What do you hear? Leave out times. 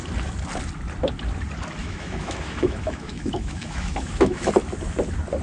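Steady low wind rumble on the microphone, with scattered small clicks and taps from hands rigging a baitfish on a hook.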